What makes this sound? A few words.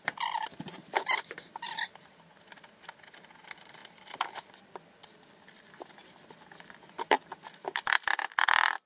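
trowel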